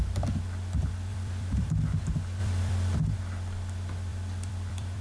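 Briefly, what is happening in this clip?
Computer keyboard typing in short irregular bursts of key clicks with pauses between them, over a steady low hum.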